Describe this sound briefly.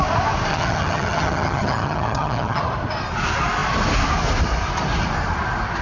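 A spinning disc ride running along its curved track, a steady loud rumble with voices of riders and onlookers mixed in.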